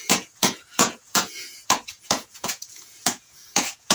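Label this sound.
reflex ball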